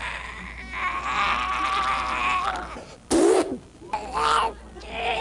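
A man making drawn-out, strained vocal groans and wails, with a short loud outburst about three seconds in.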